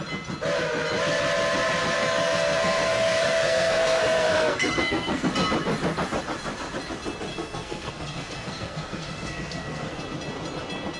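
Steam locomotive's chime whistle blowing: the tail of one blast, then a long blast of about four seconds. The whistle then stops and the locomotive and its passenger cars pass close by with a rhythmic pulsing rumble of wheels on the rails.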